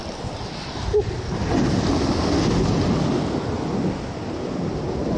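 Sea surf washing against a rocky shore, with wind buffeting the microphone; the wash swells for a second or so near the middle. A brief sharp sound stands out about a second in.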